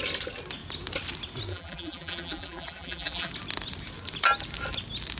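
Small campfire of twigs and dry leaves crackling with scattered light ticks, then a sharp loud crack about four seconds in and a smaller one near the end.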